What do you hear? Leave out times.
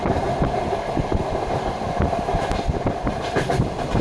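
DR1AMv diesel train running along the line, heard from on board: a steady running drone overlaid by frequent, irregular sharp wheel knocks over the rail joints.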